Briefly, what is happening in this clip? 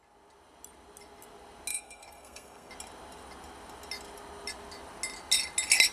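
Irregular light clinks and taps against a glass jar as a wooden stick with a wire hung from it is worked in the liquid.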